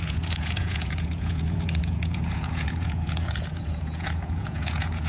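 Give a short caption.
Puppies crunching dry kibble from a plastic bowl: a steady run of small crunches and clicks.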